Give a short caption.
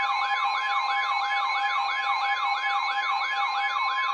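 Several weather-alert radios sounding their alarms at once for a tornado warning.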